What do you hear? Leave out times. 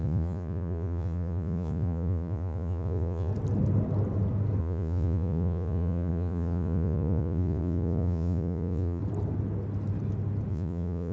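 Boat engines running steadily on the water, a continuous low drone that holds its pitch and level throughout.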